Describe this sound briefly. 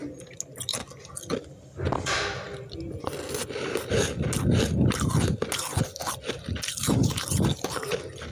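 Crisp, irregular crunching of freezer frost as a metal spoon scoops into it and the frost is chewed. The crunches come thicker in two long stretches.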